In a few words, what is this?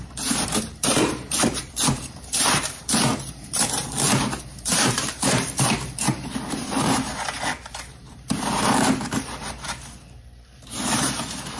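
spoon scraping frost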